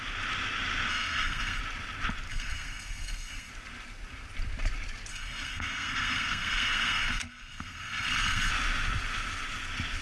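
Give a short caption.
Downhill mountain bike riding fast down a rough dirt forest trail, heard from a helmet-mounted camera: a low rumble of tyres over the ground, a hiss that swells and fades, and frequent sharp knocks and rattles from the bike over bumps.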